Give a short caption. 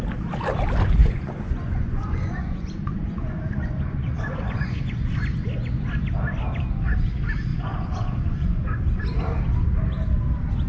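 Wind rumbling steadily on the microphone.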